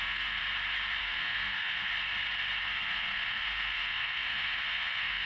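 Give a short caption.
OO gauge model train running along the track, heard from on board: a steady mechanical running noise from its wheels and gearing on the rails.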